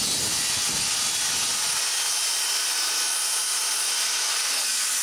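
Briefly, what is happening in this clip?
Corded circular saw cutting through an untreated wooden board with a steady high whine.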